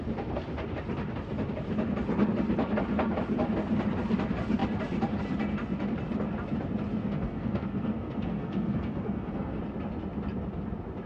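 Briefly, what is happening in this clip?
Steam locomotive hauling a passenger train, its chuffing exhaust beating in a fast, even rhythm with the clatter of the coaches' wheels over the rail joints.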